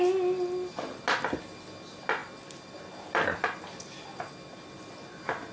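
A short held hum from a man's voice, then a handful of light knocks and clicks about a second apart, from items being handled on a tabletop.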